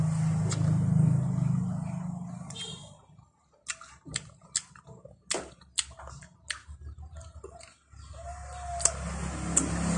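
Mouth sounds of eating juicy santol fruit: a run of sharp, wet lip-smacking and chewing clicks in the middle, with two more near the end. A low steady hum lies under the start and the end.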